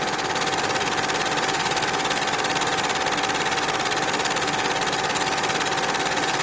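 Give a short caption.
Cine film projector running: a steady mechanical whir and clatter with a constant humming tone, unchanging throughout.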